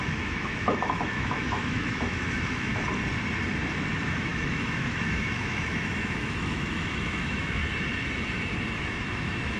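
Intercity train coaches rolling along the track, a steady rumble of wheels on rails with a few clicks about half a second in and a steady high tone running through it.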